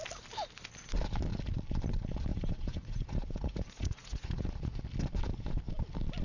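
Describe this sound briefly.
Scuffling dog paws and running footsteps crunching on a gravel path, with rough handling knocks on the camera microphone.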